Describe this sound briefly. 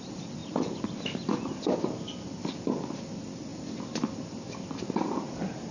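Tennis rally: rackets striking the ball and the ball bouncing, a string of sharp pops at uneven intervals.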